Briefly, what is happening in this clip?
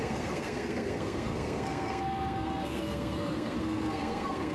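KAI diesel-electric locomotives passing close with their trains: a loud, steady rumble of engine and wheels on the rails.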